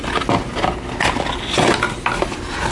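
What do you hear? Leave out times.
Cardboard packaging being handled: an inner tray slid out of its sleeve-style box.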